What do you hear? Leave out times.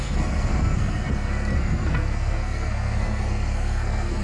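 JCB 3DX backhoe loader's diesel engine running steadily under digging work.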